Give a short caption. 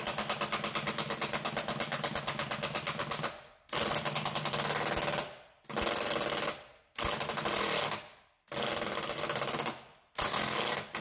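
Cordless DeWalt impact wrench hammering on a tight, rusty 12 mm bolt.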